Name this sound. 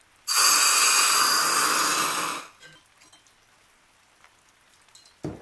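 mallet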